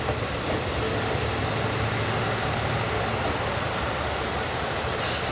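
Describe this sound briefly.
Six-car KiHa 85 series diesel railcar train drawing slowly alongside the platform, its Cummins diesel engines running with a low hum under the rumble of wheels on rail, growing louder as it comes close.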